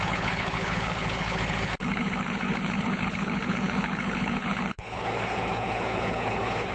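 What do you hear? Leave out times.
A 1985 Ford E350's 6.9L International IDI diesel V8 idling cold on freshly rebuilt injectors, with a steady diesel clatter. The owner finds it a little too clattery and takes this for retarded injection timing.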